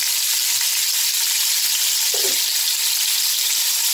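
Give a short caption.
Diced peppers, onion and garlic sizzling steadily in olive oil in a stainless steel pot, a sofrito gently frying over low heat.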